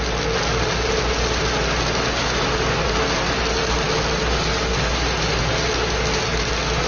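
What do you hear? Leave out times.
Glassblowing bench torch running with a steady flame rush, heating borosilicate glass to pop the bowl hole of a pipe.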